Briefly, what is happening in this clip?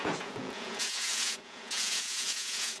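MIG welding arc on mild steel, a loud continuous crackle laid down as several welds with short breaks between them.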